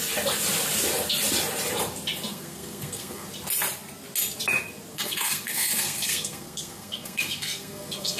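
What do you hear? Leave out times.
Kitchen dishes and utensils clattering as bowls and pans are handled and set down.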